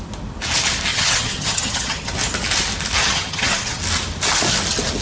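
Puppies scuffling over toys on a rug: irregular rustling and scratching of paws and toys, starting about half a second in.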